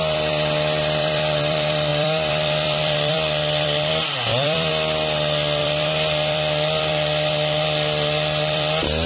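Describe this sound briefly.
Husqvarna 395XP two-stroke chainsaw running hard while ripping lengthwise through a sengon log.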